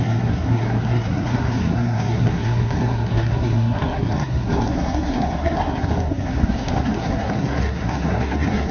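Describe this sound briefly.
Engine of a 640-horsepower BPM-powered wooden gentleman's racer running under way, a loud steady rumble mixed with rushing water and wind.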